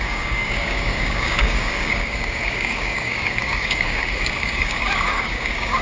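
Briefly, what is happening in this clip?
Kayak paddle dipping and dripping on calm water.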